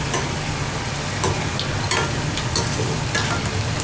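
Corn-flour nacho chips deep-frying in oil in a steel pan over a medium flame, a steady sizzle. Several light clicks and scrapes come through it as a perforated metal skimmer turns the chips.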